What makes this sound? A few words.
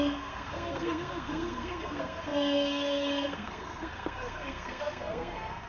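car horn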